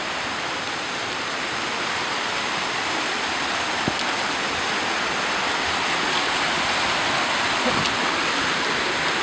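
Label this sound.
stream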